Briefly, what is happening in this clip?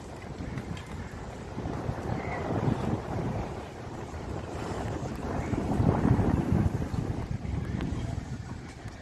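Wind buffeting the microphone.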